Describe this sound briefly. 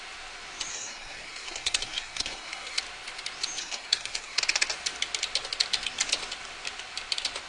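Typing on a computer keyboard: quick keystrokes in runs, with short pauses between the runs.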